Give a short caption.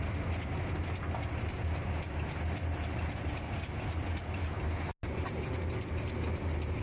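French fries production line machinery running: a steady low motor hum with a continuous rattling haze from the stainless mesh-belt conveyors carrying cut potato strips.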